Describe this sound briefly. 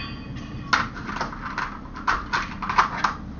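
Irregular clicks and clatter of small hard objects being handled, over a low steady hum.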